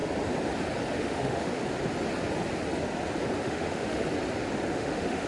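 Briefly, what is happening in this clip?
Creek water rushing steadily over rocks in a shallow riffle.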